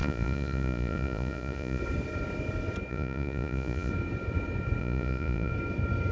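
Loaded freight train of gondola cars rolling past a grade crossing: a steady low rumble of wheels on rails, with a steady high-pitched ringing over it.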